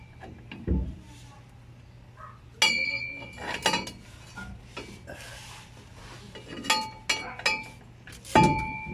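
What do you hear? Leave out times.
Metal hand tools clinking and knocking against metal parts under the van. The clinks are sharp and irregular, some in quick clusters, and each rings briefly.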